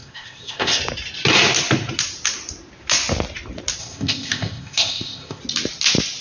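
A kitten's claws scratching and scrabbling on woven plastic sacks as it climbs, with irregular taps, scrapes and crinkly rustles starting about half a second in.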